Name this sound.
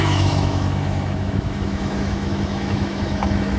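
motorcycle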